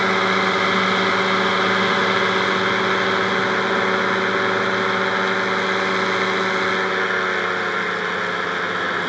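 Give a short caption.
Rotax 582 two-stroke twin engine of a Buckeye powered parachute running steadily.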